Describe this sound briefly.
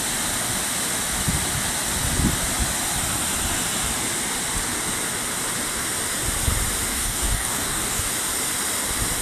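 Steady rushing of a waterfall, about 30 metres high, pouring into its plunge pool.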